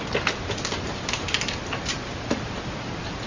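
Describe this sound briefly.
Crinkling and crackling of plastic Dum-Dum lollipop wrappers being handled.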